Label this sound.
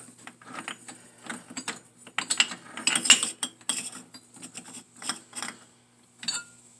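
lathe chuck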